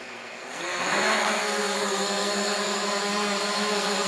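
DJI Mavic Pro quadcopter lifting off. Its four propellers spin up about a second in, the pitch rising, then settle into a steady hover hum.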